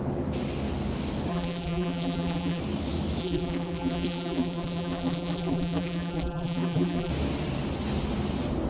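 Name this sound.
spray gun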